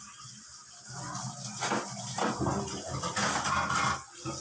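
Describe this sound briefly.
Water boiling in a pot on a gas stove, a steady bubbling wash of sound, with sharp crinkles and tears of small plastic seasoning sachets being opened now and then.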